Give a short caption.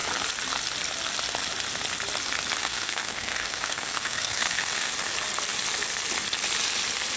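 Pig intestines sizzling and crackling on a large hot iron griddle as they fry.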